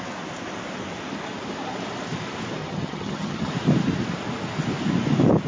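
Heavy rain falling steadily on an open-air pool and its wet tiled deck: an even hiss of rain. A few louder low thumps come about four seconds in and again near the end.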